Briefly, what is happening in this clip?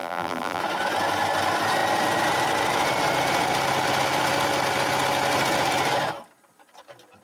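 Bernina electric sewing machine stitching a seam through fabric pieces.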